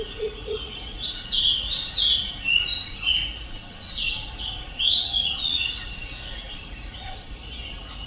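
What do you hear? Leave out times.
Birds chirping and calling in bunches of quick high falling notes, coming in three spells.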